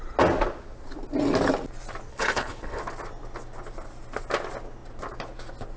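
Paper rustling and crinkling as a folded instruction sheet is pulled out and opened, in a series of short crackles about once a second.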